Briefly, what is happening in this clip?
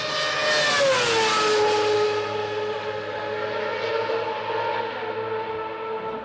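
Lotus Renault R31 Formula One car's V8 engine passing at speed.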